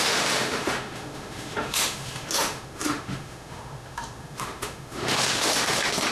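A plastic bag of tortilla chips crinkling as a hand reaches in, and chips crunching as they are chewed, in irregular crackles and crunches.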